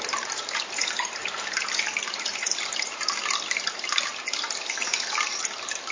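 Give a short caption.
Thin stream of water trickling and dripping into a ceramic basin of water: a steady, unbroken patter of small splashes.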